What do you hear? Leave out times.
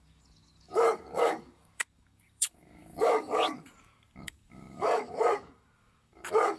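Gull Dong, a Pakistani bulldog, barking repeatedly: about nine loud barks, mostly in quick pairs, with short pauses between them.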